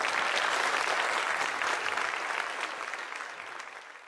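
Crowd applause, many hands clapping, loudest in the first second or two and then slowly fading out.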